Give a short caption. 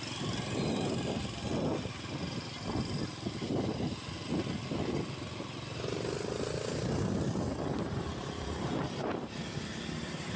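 Motorcycle riding through city traffic: its engine running under steady wind and road noise.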